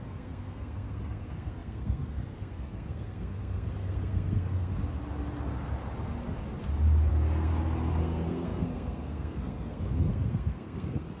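A motor vehicle's engine running close by on the street, a low rumble that grows to its loudest about six and a half seconds in and then fades away, over steady traffic noise.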